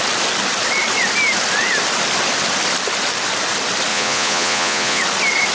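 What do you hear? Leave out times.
Waterfall rushing steadily into a pool, a constant even hiss of falling water.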